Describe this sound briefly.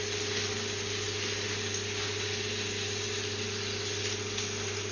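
Hamburger patty sizzling on a hot ridged grill pan over a gas burner: a steady hiss over a low steady hum.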